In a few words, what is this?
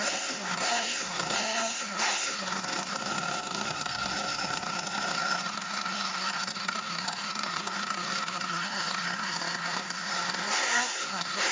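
nitro engine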